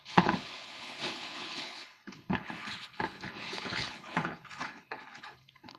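Packing tape on a cardboard box being cut and scraped open with a scissors blade, with irregular scraping, rustling and sharp clicks of cardboard being handled, the loudest about half a second in.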